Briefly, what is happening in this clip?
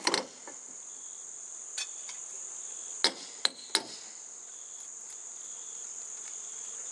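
Hammer blows on the old wooden siding of a house wall as it is opened up, some single and some in quick runs of strikes, over a steady high-pitched insect chorus.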